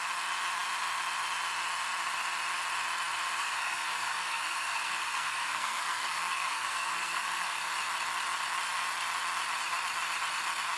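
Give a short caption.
RC buggy's electric motor and drivetrain at full throttle while the car is held in place, its tires spinning against concrete in a burnout: a steady high whine over a rasping hiss.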